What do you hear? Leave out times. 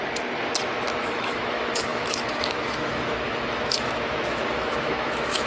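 Eating sounds from deep-fried pan trout being picked apart by hand and chewed: scattered small crackles and mouth clicks over a steady background hiss.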